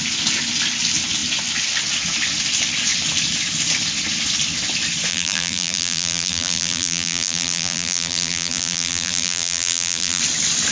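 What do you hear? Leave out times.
Steady patter of many small ticks over a hiss, rain-like, on the tent.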